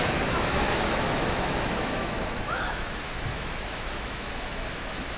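Indoor swimming pool ambience: a steady wash of swimmers splashing in the lanes, with a faint murmur of voices. It eases slightly about halfway through.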